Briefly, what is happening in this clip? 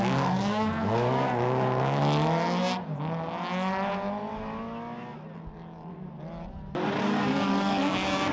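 Rallycross car engines revving hard as the cars race past, the pitch repeatedly climbing and dropping through gear changes and lifts.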